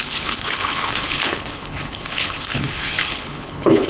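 Thin clear plastic bag crinkling and rustling irregularly as hands handle it and slide a paper instruction manual out of it.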